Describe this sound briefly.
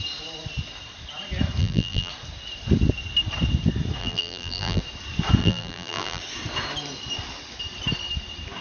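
Muffled hoofbeats of a horse cantering on sand arena footing, irregular low thumps that come and go, under a faint steady high-pitched tone.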